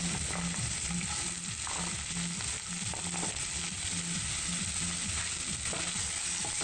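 Cut green beans sizzling in hot vegetable oil in a non-stick frying pan, with a wooden spatula stirring and scraping them near the end.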